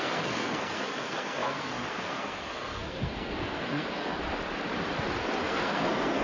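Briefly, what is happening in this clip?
Small waves breaking and washing around a kayak's hull in choppy shallow water, with wind buffeting the microphone.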